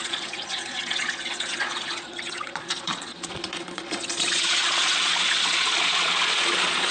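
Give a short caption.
Whey trickling and dripping from a cloth bag of fresh cheese curds into a metal colander.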